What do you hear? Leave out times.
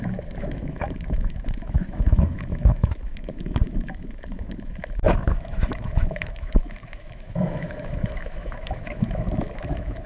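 Muffled underwater water sound heard through a GoPro camera's waterproof housing.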